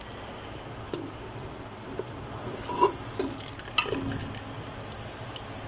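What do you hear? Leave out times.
Metal kitchenware clinking and tapping: a stainless steel mesh strainer and cooking pot being handled.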